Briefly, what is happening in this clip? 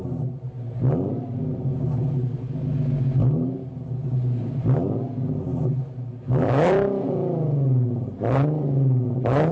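Infiniti Q50 3.7's 3.7-litre V6 running through a muffler-deleted exhaust: it idles steadily.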